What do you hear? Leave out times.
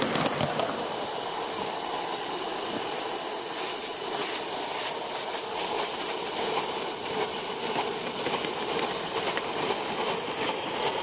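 Gauge 1 live steam model railway.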